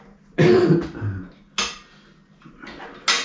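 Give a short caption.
Metal tools and bike parts clinking and clattering during the strip-down of a bike frame: a handful of sharp, irregular knocks.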